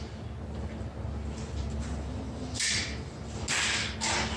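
Three short, sharp swishing knocks, the first about three seconds in and the others close after it, over a steady low hum.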